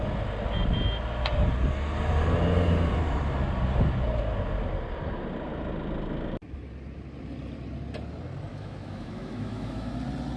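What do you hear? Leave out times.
4x4 SUV engines working in soft sand.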